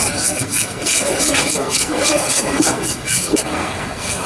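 Small paintbrush dabbing and scrubbing liquid finish into the grooves of a carved wooden plaque: a quick run of short scratchy bristle strokes, about five a second, pausing briefly near the end.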